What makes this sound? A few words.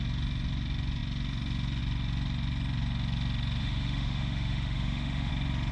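garden tractor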